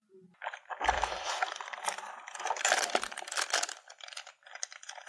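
Clear plastic bag crinkling and crackling as it is handled, with a dull bump about half a second in.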